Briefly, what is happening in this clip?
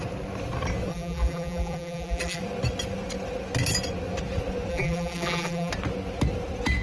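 Farrier's hammer and tongs on a horseshoe at the anvil: about a dozen sharp metallic clinks, unevenly spaced, over a faint steady hum.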